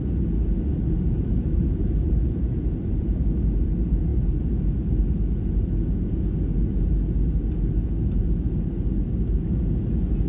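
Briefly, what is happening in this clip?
Steady cabin noise inside a jet airliner in flight: an even, low rumble of engines and rushing air.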